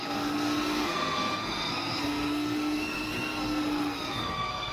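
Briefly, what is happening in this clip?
Fire engine siren sounding, its pitch rising and falling slowly, with three long, steady, lower horn-like blasts.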